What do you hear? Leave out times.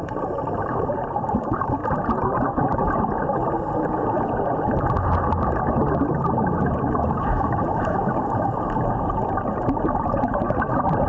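Muffled underwater rushing and gurgling of scuba regulator exhaust bubbles as the divers breathe, picked up by a camera underwater.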